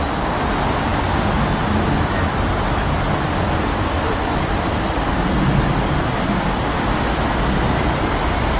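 A steady hiss, with the low rumble of a diesel freight locomotive approaching in the distance underneath it.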